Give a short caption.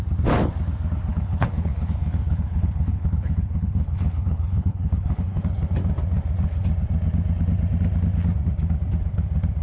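Wheel Horse garden tractor engine running steadily under load, with scattered knocks and clatter from the machine bouncing over rough snow.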